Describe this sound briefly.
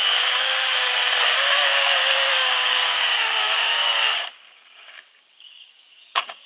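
Cordless battery-powered chainsaw running and cutting across a log.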